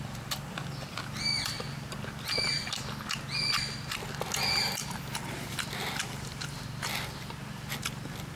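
Grilled sweet corn being bitten and chewed: irregular sharp clicks and crunches. A few short, high bird chirps come between about one and a half and four and a half seconds in, over a steady low hum.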